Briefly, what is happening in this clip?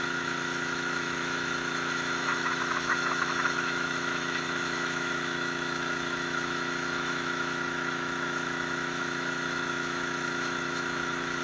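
High-pressure washer running steadily: the motor and pump drone while the water jet hisses against stone.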